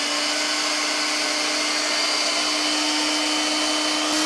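Shop vac motor spinning up with a rising whine that settles into a steady running tone, over the blower of a running heat gun. Just before the end another motor starts in with a lower hum.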